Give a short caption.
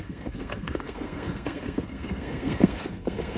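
A zipper and lining fabric being handled: soft irregular rustling.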